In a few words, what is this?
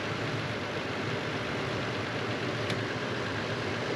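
air compressor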